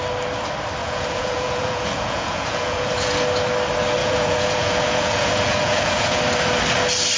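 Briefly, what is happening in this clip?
VL80S twin-section electric locomotive approaching with a freight train, giving a steady hum over the rumble of the train.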